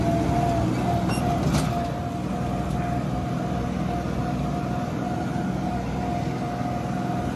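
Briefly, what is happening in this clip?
Farm tractor engine running under way.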